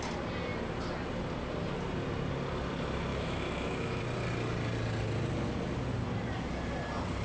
Outside the station, Traffic Sound, Tourists
Zoom H2n MS+XY